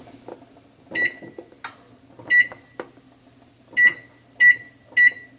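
Microwave oven keypad beeping as its buttons are pressed: five short, identical beeps, the last three in quick succession, with a couple of faint clicks between them.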